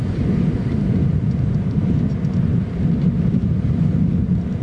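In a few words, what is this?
wind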